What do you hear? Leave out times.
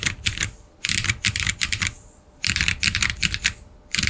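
Typing on a Lily58 Pro split mechanical keyboard with lubed Holy Panda tactile switches, an acrylic plate and case, and ABS DSA keycaps. Quick keystrokes come in short bursts with brief pauses between.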